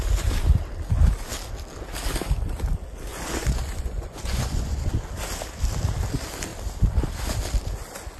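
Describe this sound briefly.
Footsteps crunching through dry leaf litter and brittle low brush at a steady walking pace.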